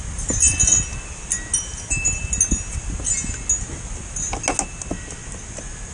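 Light metallic clinks and jangles from hand work on a hose clamp and tools, with short ringing tones. Two sharp clicks come close together a little past the middle.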